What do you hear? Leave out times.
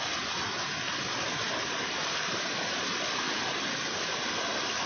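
Floodwater flowing over a path: a continuous, even rush of moving water that holds steady throughout.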